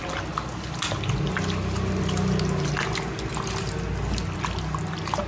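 A hand squishing and kneading raw chicken pieces in a yogurt and spice marinade in a glass bowl: soft wet squelching, with a few sharp clicks.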